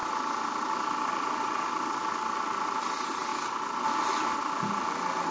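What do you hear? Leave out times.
Small benchtop belt grinder running with a steady whine while a knife blade is ground by hand against the abrasive belt at the contact wheel.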